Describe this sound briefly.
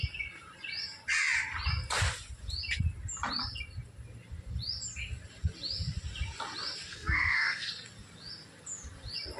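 Crows cawing again and again, with smaller birds chirping high between the caws.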